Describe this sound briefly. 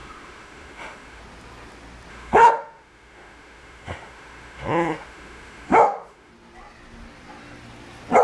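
A beagle barking.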